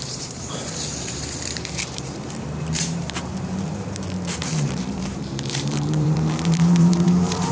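Crackling and rustling, then a motor vehicle's engine comes in about two and a half seconds in and runs with a wavering pitch, getting louder toward the end.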